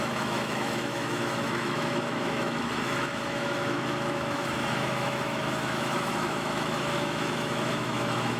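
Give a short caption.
John Deere SST18 riding mower's 18-horsepower V-twin engine running while the mower is driven.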